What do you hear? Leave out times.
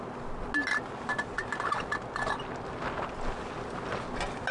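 Water poured from a stainless steel bottle into a pot on a small tent stove, a quiet trickle.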